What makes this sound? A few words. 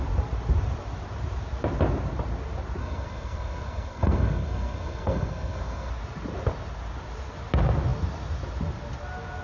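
fireworks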